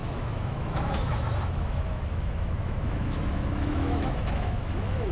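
Steady engine and road rumble heard from a vehicle moving through city traffic, with faint voices partway through.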